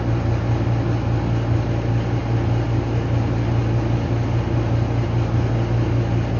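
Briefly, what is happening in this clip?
A steady low machine hum with no change in pitch or level.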